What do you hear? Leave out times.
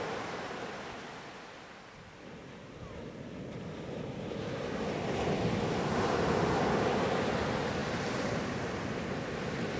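Sea waves breaking and washing up a beach.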